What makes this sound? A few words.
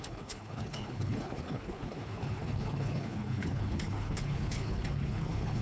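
heavy machinery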